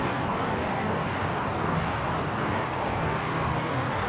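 Loud, steady road traffic noise of cars and motorbikes passing on a busy multi-lane road.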